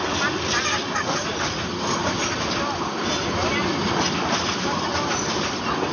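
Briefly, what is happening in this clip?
Bangladesh Railway passenger coaches rolling past close by at speed: a steady loud rumble with the wheels clattering on the rails throughout.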